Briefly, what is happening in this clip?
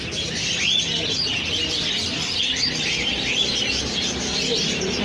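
A roomful of caged small birds, finches and budgerigars, chirping and twittering all together without a break.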